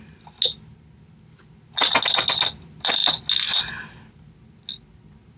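Clear plastic packaging crackling and clicking as it is handled and turned over, in two short bursts about two and three seconds in, with a single light click before them.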